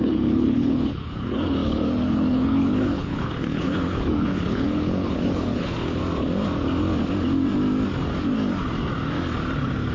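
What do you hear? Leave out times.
Off-road motorcycle engine running hard under constant throttle changes, the revs rising and falling continually.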